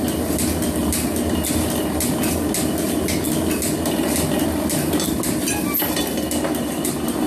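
Belt-driven metal planer running: a steady mechanical drone from the flat-belt drive and gearing, with many small metallic clicks and rattles through it.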